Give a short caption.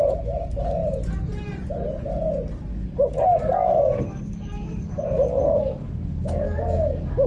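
Caged doves cooing over and over: short, low coos in runs of two or three, one run after another.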